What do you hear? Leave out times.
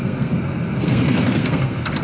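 Cabin noise on the upper deck of a moving Volvo B11RLET Plaxton Panorama double-deck coach, its six-cylinder diesel engine and the road noise making a steady drone.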